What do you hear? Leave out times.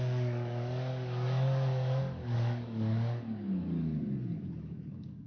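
A 2000 Ford Ranger's engine being thrashed, revved hard again and again. The pitch climbs high, holds, dips and climbs again.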